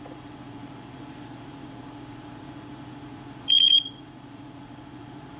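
RadioMaster TX16S transmitter giving a quick run of about four short, high beeps about three and a half seconds in, as its scroll wheel is turned through the menu. A steady low hum runs underneath.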